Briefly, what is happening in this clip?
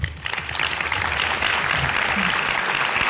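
Audience applauding.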